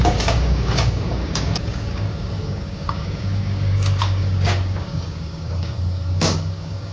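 Handling noise of a Sony CRT television being turned around on a workbench and its power plug and adapter being fiddled with: scattered clicks and knocks over a low rumble, with one sharper click about six and a half seconds in.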